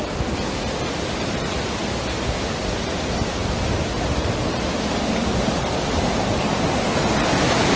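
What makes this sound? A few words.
river rapids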